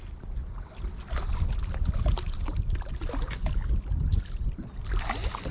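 Wind buffeting the microphone with a steady low rumble, while small choppy waves lap and splash irregularly against the side of a small boat.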